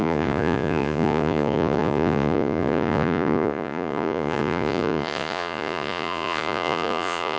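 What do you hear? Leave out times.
Roller coaster train rolling along its steel track, with steady wheel rumble and rattle.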